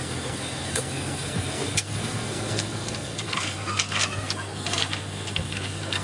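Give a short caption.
An engine running steadily with a low drone, while a lifting chain clinks and rattles and the metal radiator frame knocks as the dozer radiator is lowered on the chain.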